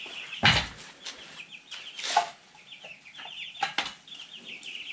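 Two-week-old meat chicks peeping steadily in short, high, falling chirps. A few sharp knocks come from the metal trough feeder being handled, the loudest less than a second in.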